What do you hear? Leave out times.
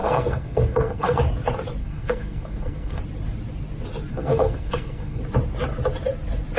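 Small F-clamps being screwed down by hand on a glue-up: faint rubbing of the turning screws and pads against the wood, with scattered small clicks and knocks.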